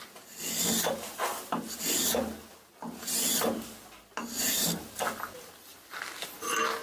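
Hand rasp scraping along a wooden hammer handle in repeated push strokes, shaping the wood: about six rough strokes, roughly one every second and a bit, the last ones shorter and sharper.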